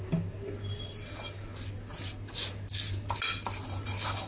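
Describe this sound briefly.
Silicone pastry brush scraping and dabbing over parchment paper in an aluminium cake tin.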